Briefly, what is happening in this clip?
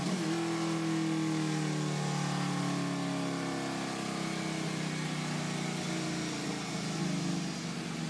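Ducati Streetfighter 848's L-twin engine running through a Termignoni exhaust on a rolling-road dyno.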